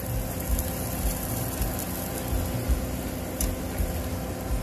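Outdoor wind buffeting the microphone in uneven low gusts, over a faint steady hum, with one light click about three and a half seconds in.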